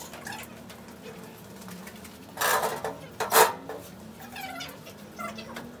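Slate pool table bed panel being lowered onto the table frame and shifted into place: two loud scraping knocks about two and three seconds in, with faint squeaks scattered around them.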